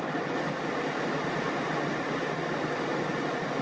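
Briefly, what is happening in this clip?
Steady engine and propeller noise of a small plane heard inside the cockpit, even in level throughout.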